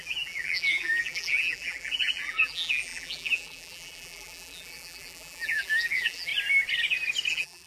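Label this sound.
birds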